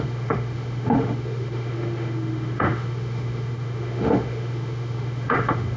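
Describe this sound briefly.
China teacups set down one by one on a wooden riser.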